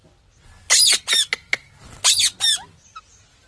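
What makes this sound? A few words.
parrot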